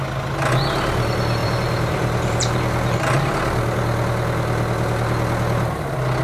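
Tractor engine idling steadily, a low even hum with a slight change in tone about six seconds in, and a couple of short clicks over it.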